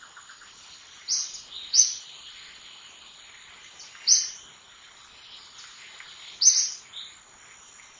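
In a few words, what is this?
bird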